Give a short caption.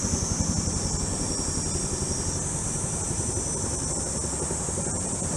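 CH-47 Chinook tandem-rotor helicopter running on the airfield for takeoff.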